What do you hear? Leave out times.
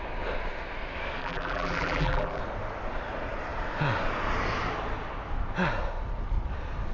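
Wind rushing over the microphone and a kick scooter's wheels rolling on tarmac as it coasts downhill.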